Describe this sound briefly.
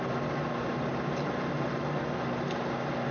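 Monarch engine lathe running steadily with a gear hum while a single-point tool takes a thread-cutting pass in a steel shaft.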